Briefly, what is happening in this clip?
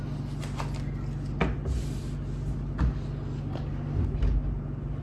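A steady low hum with a few short knocks and rustles as baby clothes and small items are handled and set down on a tabletop.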